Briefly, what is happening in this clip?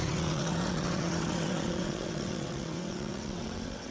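A vehicle passes unseen.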